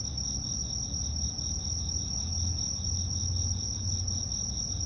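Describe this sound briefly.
Autumn insects singing in a continuous chorus.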